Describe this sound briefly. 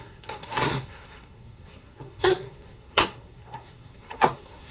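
Heavy-duty steel guillotine paper cutter worked by hand as its blade cuts through a stack of notepad paper. Scraping and rustling come first.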